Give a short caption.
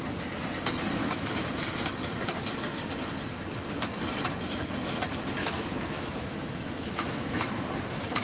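Freight train of empty grain hopper cars rolling past at close range: a steady rumble with the clickety-clack of wheels over rail joints.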